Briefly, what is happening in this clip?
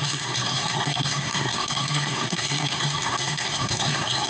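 Fire crackling: irregular sharp pops and snaps scattered over a steady hiss and a low, even hum.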